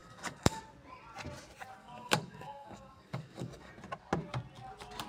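Plastic interior trim of a Honda Civic being handled and unclipped during headliner removal: a string of sharp clicks and knocks, with two louder snaps about half a second and two seconds in.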